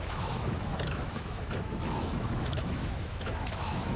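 Wind buffeting the microphone over the rush of choppy sea around a wooden six-oared pilot gig under way, with short knocks and splashes scattered through it.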